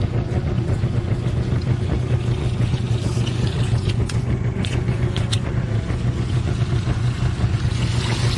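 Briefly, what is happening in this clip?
Small boat's engine running steadily at low revs, with scattered sharp clicks over it.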